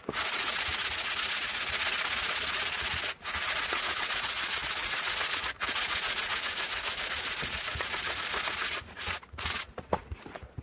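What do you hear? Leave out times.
Sandpaper rubbed by hand along a charred oak knife handle: a steady scratchy hiss.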